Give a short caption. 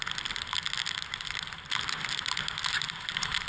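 Skis sliding over snow during a downhill run: a steady crackling hiss dotted with many small clicks, with a low rumble underneath.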